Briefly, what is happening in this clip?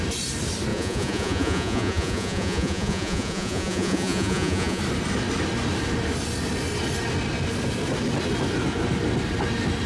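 Coal train's freight cars rolling past: a steady rumble of steel wheels on rail with clickety-clack over the rail joints and a thin steady squeal.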